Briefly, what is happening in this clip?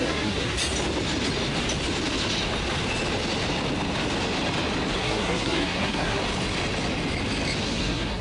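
Freight cars of a long manifest train rolling steadily past: a continuous loud rumble of steel wheels on rail, with a clickety-clack of wheels over the rail and scattered sharp clicks and clanks.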